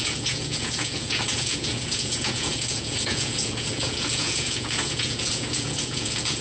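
Fried rice popping and sizzling in a hot buttered skillet, with irregular little crackles and snaps throughout.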